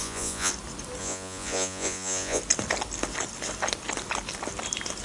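Close-up mouth sounds of a person chewing a mouthful of food: many small, irregular wet clicks and smacks.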